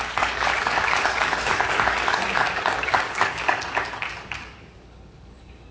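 Applause from a small group of people: dense clapping for about five seconds that then dies away.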